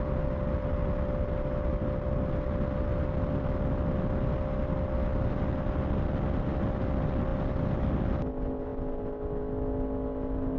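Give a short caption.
Yamaha R1's inline-four engine holding a steady note at highway cruising speed, under heavy wind rush on the microphone.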